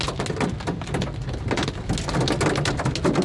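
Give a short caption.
Heavy rain mixed with hail drumming steadily on a car's roof and windshield, heard from inside the car: a dense, unbroken patter of many small impacts.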